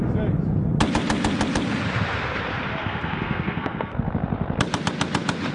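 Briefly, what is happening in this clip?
Sustained automatic gunfire in rapid bursts.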